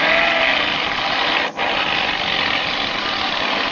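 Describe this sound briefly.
Mud-bog buggy's engine revving hard as it churns through a mud pit.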